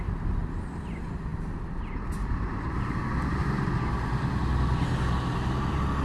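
City bus's diesel engine running as the bus turns through the intersection and drives past, a low steady drone that grows louder partway through.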